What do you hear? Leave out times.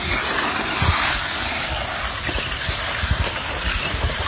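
Wind rushing over the microphone: a steady noisy hiss with gusty low rumbling and a few light thumps.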